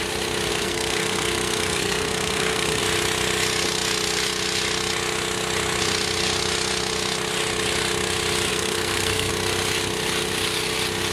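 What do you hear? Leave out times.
Pressure washer running steadily, its spray hissing against the mud truck's tires and frame, the hiss changing as the spray moves from spot to spot.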